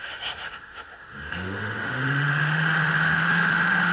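Suzuki Samurai 4x4 engine revving up hard about one and a half seconds in and then held at high revs, as the tyres churn through deep mud.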